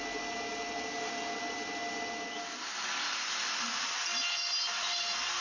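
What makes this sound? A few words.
CNC router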